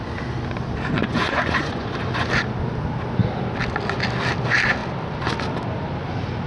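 Handling noise: an irregular scatter of short clicks, scrapes and rustles over a steady hiss as the camera is lowered to floor level, loudest just before one and a half seconds in and again about four and a half seconds in.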